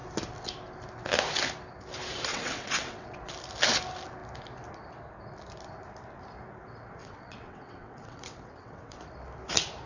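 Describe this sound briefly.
A package being handled and opened by hand: scattered taps, clicks and rustling of the packaging, with a few sharper knocks.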